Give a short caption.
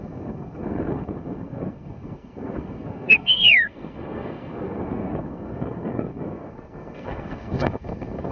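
Outdoor rumble with wind buffeting the phone's microphone.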